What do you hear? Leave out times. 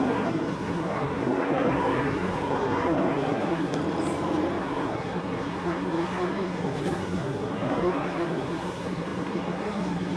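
Steady low hum of a large container ship's engines as it passes close by, with wind on the microphone and waves on the water.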